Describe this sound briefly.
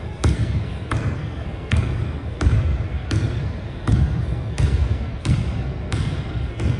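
Basketball dribbled on a hardwood gym floor.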